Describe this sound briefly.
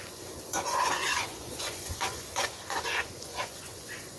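A spoon stirring chopped green herbs in a frying pan over a wood fire.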